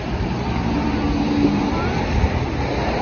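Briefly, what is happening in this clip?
Wind buffeting the microphone: an uneven low rumble.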